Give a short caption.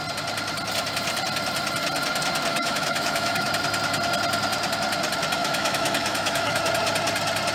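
Rigitrac SKH95 tractor running under working load while its boom-mounted Mense RP 8L clearing shear cuts into brush: a steady engine drone with a constant whine, and a few sharp cracks as branches are cut.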